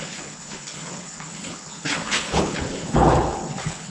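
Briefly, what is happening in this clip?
Cattle shifting in a steel squeeze chute: scattered hoof steps and knocks on the floor and metal bars.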